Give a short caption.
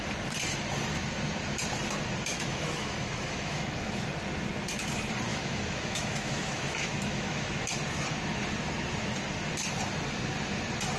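Steady fan-like hum in a kitchen, with scattered light clicks and taps of a utensil against a cooking pot as the curry is stirred.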